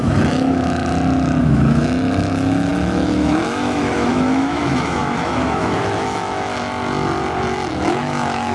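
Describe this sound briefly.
Formula Offroad buggy's engine revving hard under full load as it climbs a steep dirt slope, the pitch rising and falling again and again.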